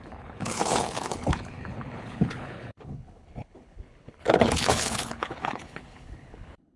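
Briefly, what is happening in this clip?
Car tyre rolling over and crushing brittle objects on asphalt.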